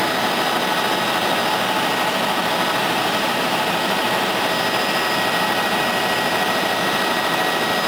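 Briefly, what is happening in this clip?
Helicopter in steady cruising flight, heard from inside the cabin: a loud, even rush of engine and rotor noise with a constant whine over it.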